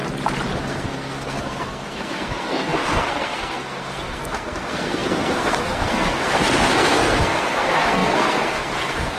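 Sea swell washing against the rocks at the foot of the ledge, building into a larger surge that breaks into foam about six and a half seconds in, the loudest moment.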